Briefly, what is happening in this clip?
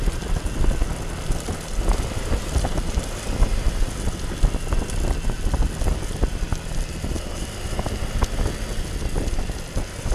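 Wind buffeting the microphone of a camera riding on a moving motorcycle, over the steady hum of the bike's engine.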